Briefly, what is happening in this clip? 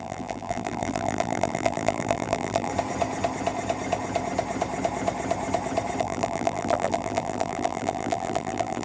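5-inch gauge Royal Scot model locomotive chassis running on compressed air through its two outside cylinders, with the inside cylinder disconnected. Its wheels and motion spin free, making a fast, even beat.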